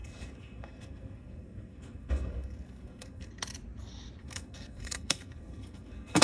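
Scissors snipping at the edges of laminated paper cards, trimming away excess laminating film: scattered short snips, with one louder clack near the end.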